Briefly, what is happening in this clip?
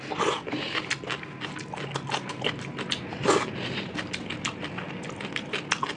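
Close-miked eating of fish curry with rice: rapid wet chewing and lip-smacking clicks, with a few louder crunchy bites.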